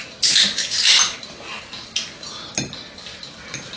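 Mealtime clatter of cutlery and tableware at a table: two louder noisy bursts about half a second and a second in, then a few scattered clicks.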